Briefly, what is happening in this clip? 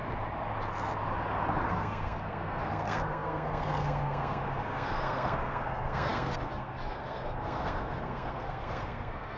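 Motorcycle engine running steadily at low speed, with wind and freeway traffic noise over it.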